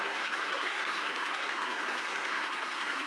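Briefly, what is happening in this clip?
Wheels of a 5-inch gauge miniature train's wagons rolling along the track: a steady rolling noise with a run of quick, light clicks.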